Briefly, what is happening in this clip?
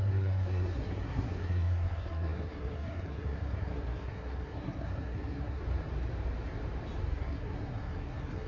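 Mercedes-Benz O530 Citaro single-decker bus heard from inside the cabin, its diesel engine and drivetrain running with road noise as it drives. The engine note swells and eases in stretches as the bus pulls away and gathers speed.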